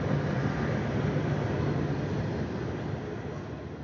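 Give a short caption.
Freight train of hopper wagons rolling past close by.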